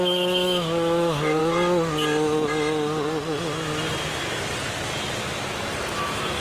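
A man humming a slow tune with long held notes, stopping about three and a half seconds in, after which a steady noise carries on.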